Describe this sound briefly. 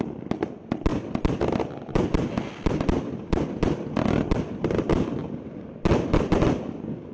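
A 100-shot, 1.25-inch fireworks cake firing in rapid succession.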